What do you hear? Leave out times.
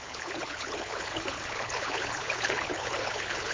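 Shallow creek running over a gravel riffle.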